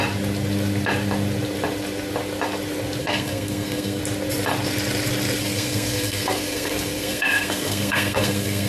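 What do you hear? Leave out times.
Wooden spoon knocking and scraping as mutton liver pieces are pushed off a plate into a pressure cooker, with a steady sizzle of frying in hot mustard oil and onions underneath. The knocks come irregularly.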